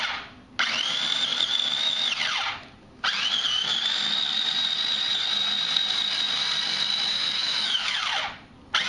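Food processor motor whining as it is pulsed in several bursts, chopping a wet mix of peppers, onion, garlic and herbs into hot sauce. Each run starts abruptly and winds down with a falling pitch; the longest lasts about five seconds.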